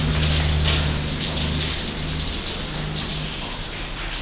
Punto Franco Nord, Trieste, Italy - walk in former workshop, rain
walk through derelict workshop building, rain drops falling from the broken ceiling. (SD702, AT BP4025)